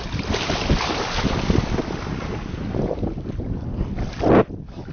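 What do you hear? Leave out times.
Wind buffeting a phone's microphone over splashing river water, rough and uneven.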